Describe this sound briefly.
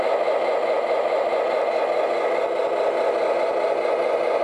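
Simulated truck engine idling steadily from an RC model fire engine's sound module, thin and without deep bass as from a small speaker.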